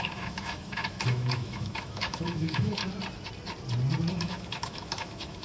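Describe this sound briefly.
Light, irregular metallic clicking and ticking from hand-tool work at the front of the engine, around the crankshaft sprocket.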